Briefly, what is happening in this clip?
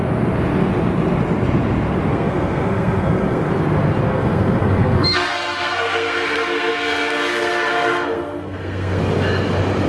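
SunRail commuter train rolling by with steady wheel-on-rail noise.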